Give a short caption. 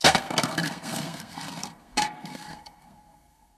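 Scattered short sounds and breaths.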